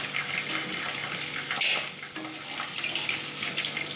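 Boneless chicken pieces sizzling and crackling in hot oil in a kadai as they are lifted out with a wooden spatula, with one sharp knock about two seconds in.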